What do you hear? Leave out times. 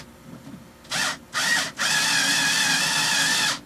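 Cordless drill/driver driving M3 machine screws into brass standoffs, its motor whining in five short bursts.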